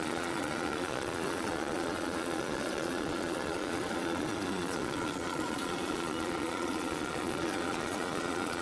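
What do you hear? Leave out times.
Food frying in oil in a steel wok over a gas burner: a steady sizzle with the rushing hiss of the burner flame underneath, unchanging throughout.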